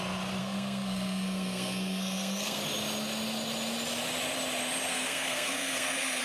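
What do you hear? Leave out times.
Super stock diesel 4x4 pulling truck's engine running hard under load as it pulls the sled, with a high turbocharger whine rising steadily in pitch.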